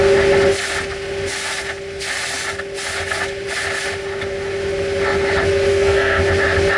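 Compressed air hissing from a duct-cleaning air whip working through a sheet-metal duct, over a steady machine hum. The hiss drops and breaks up several times in the first half, then settles back to a steady rush.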